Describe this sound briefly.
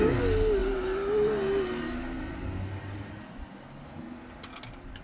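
Inside a moving car.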